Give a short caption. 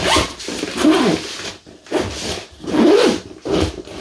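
A zipper being pulled in several short strokes, most likely on the cordless drill set's fabric carry bag.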